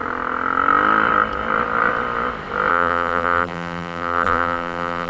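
Motocross bike engine from an onboard camera, revving up and easing off in about five surges, rising and falling in pitch as the throttle is worked. There is a single sharp knock a little past halfway.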